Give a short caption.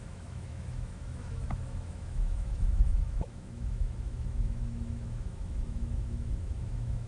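Twin sonic booms from Space Shuttle Endeavour on its descent.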